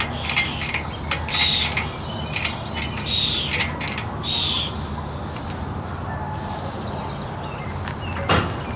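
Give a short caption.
Scattered light metallic clicks and clinks from a shop-crane chain and a hanging engine as it is eased toward a car's engine bay.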